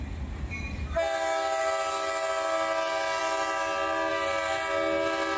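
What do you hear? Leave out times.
Air horn of a Delaware-Lackawanna ALCO Century diesel locomotive sounding the grade-crossing signal: long, long, short, long, each blast a chord of several notes.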